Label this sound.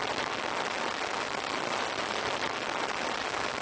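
rain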